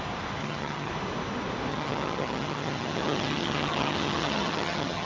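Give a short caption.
Road traffic.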